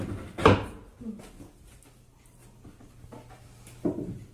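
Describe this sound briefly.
Hands searching and moving things on top of a wooden wardrobe: a handful of separate knocks and clunks of wood and objects.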